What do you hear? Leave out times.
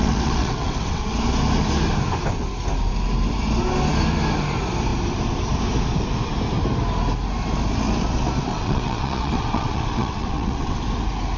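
Caterpillar D7 crawler bulldozer's diesel engine working under load as the machine pushes wet soil with its blade.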